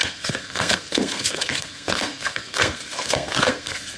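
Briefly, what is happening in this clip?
A deck of tarot cards shuffled by hand.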